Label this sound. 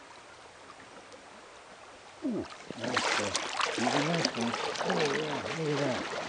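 wading water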